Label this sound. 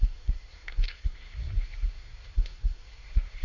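boat hull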